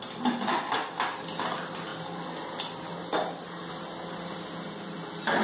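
Metal kitchenware clinking and knocking: a quick run of light knocks in the first second and a half, then a single knock about three seconds in, and a longer clatter near the end.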